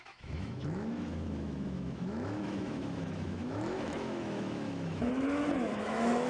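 Car engine accelerating hard up through the gears, its pitch climbing and dropping back at each shift, then holding a steady high note in the last second or so.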